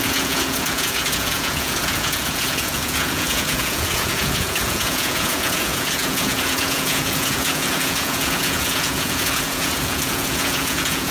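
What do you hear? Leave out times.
Small hail mixed with rain falling on wet concrete and grass: a dense, steady patter of countless tiny ticks over a hiss.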